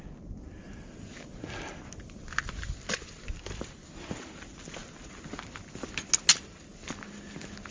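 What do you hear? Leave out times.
Footsteps on a stone-paved walkway with a camera held in hand: irregular scuffs and clicks.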